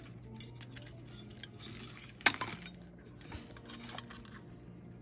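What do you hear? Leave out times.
Light clicks and taps of a soldering iron and copper desoldering braid being handled over a circuit board.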